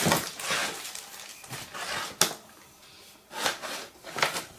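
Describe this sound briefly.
Plastic bag crinkling as a portable power station is slid out of it.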